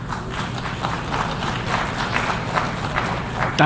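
Audience applause in a large hall, heard faintly and at a distance: a steady patter of many hands that fades in at the start and holds until the speech resumes near the end.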